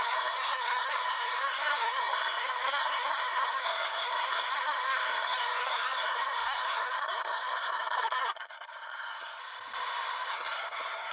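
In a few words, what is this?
CB radio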